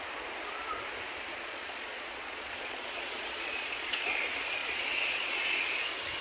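Sea waves washing onto a sandy beach: a steady rushing hiss.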